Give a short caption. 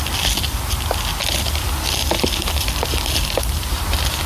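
Crushed boilie crumbs being dropped and packed into a PVA bag by hand, giving scattered small crackles and clicks over a low steady rumble.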